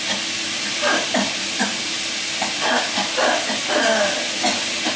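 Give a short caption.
A woman coughing and sputtering off and on after choking on her own saliva, over food sizzling in a pot.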